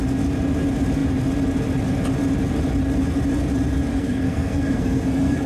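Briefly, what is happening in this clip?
Locomotive running alone at a steady line speed, heard from the cab: a constant hum over the rumble of the wheels on the rails.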